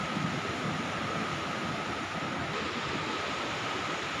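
Swollen, muddy mountain river in flood: a steady, loud rush of churning floodwater.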